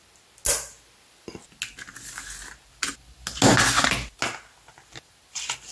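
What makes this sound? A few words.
magnetic balls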